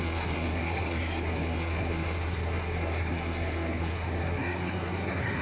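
Komatsu tracked excavator's diesel engine running steadily with a low hum as the machine crawls onto a lowboy trailer, with a single sharp knock just before the end.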